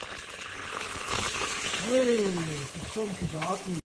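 Raw chicken pieces sizzling and frying in hot oil in a karahi, a steady hiss that swells about a second in. A drawn-out voice sound rises and falls briefly around the middle.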